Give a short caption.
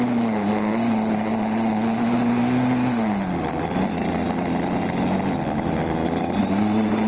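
Dirt bike engine ridden hard, heard close up from a camera mounted on the bike, its pitch climbing and falling again and again as the throttle is opened and rolled off, with wind and road noise underneath.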